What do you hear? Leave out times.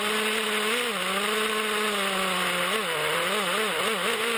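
Traxxas Revo 3.3 nitro RC truck's small two-stroke glow engine running close up.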